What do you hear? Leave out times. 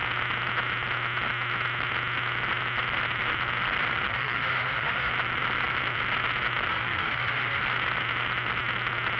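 Steady loud rush of wind and road noise on the microphone of a moving vehicle, with a steady low engine hum underneath.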